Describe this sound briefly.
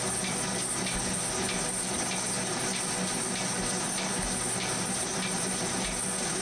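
Metal shaper cutting a steel block: a steady hum and hiss from the running machine.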